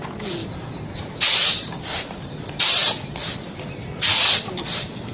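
Three short, loud hissing bursts about a second and a half apart, made as a signal to bring a flock of flying pigeons down to land on the roof.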